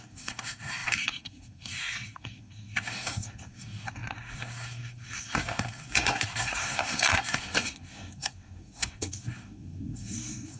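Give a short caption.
Rustling and crinkling of a paper sticker sheet and planner pages being handled, with a sticker pressed onto the page. Irregular handling noise with scattered sharp clicks.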